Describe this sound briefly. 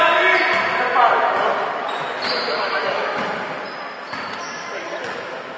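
Basketball dribbled and bouncing on a hardwood gym floor, with players' shouts and brief high squeaks, echoing in a large hall.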